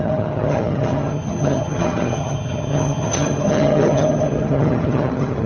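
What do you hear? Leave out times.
Steady running noise of a restored vintage streetcar rolling along its track, heard from inside the car: wheels on rail and traction gear.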